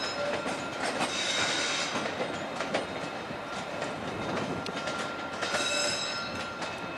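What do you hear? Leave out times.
VIA Rail passenger train of LRC coaches rolling past at low speed, wheels clattering over rail joints and switches, with a few brief high wheel squeals. The sound slowly fades as the train moves away.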